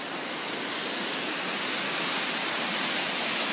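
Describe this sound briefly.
A muddy river in full flood rushing and churning below a bridge: a steady, dense rush of water that grows slightly louder as it goes.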